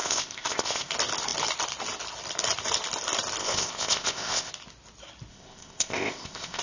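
Plastic snack wrapper crinkling as fingers dig into the packet: a dense run of crackles, a lull about four and a half seconds in, then more crinkling near the end.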